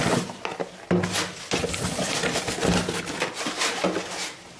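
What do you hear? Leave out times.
Cardboard parts boxes being lifted out of a shipping carton and set down: rustling and scraping of cardboard with irregular knocks.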